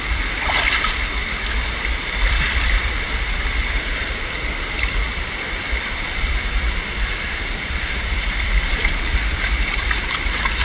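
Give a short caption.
Wind buffeting on a GoPro's microphone, a flickering low rumble under a steady hiss, with a few faint knocks from handling as the hand moves over rock.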